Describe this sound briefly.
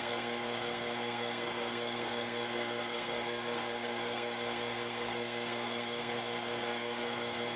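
Snap-on PS134 Pro air-conditioning service station running with a steady hum of several held tones, its machinery working through a refrigerant service cycle.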